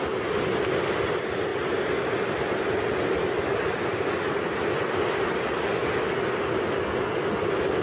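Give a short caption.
Surf washing in over flat sand at the water's edge: a steady, unbroken rush of shallow waves.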